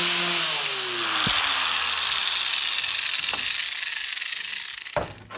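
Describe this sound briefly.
Angle grinder with a sanding disc running steadily.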